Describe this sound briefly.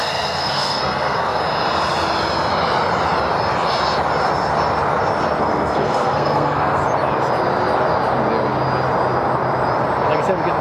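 Freewing F-18 90 mm electric ducted fan RC jet in flight: a steady high-pitched fan whine over rushing air.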